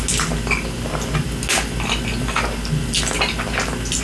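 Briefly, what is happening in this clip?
Close-miked eating sounds from a mouthful of creamy fettuccine alfredo: wet chewing and slurping of noodles.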